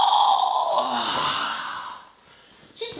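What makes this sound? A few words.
sigh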